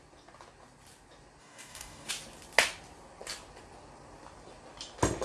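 Cooked snow crab shell cracking as the legs are snapped apart by hand: a few sharp snaps about two to three seconds in, and a louder crack about five seconds in.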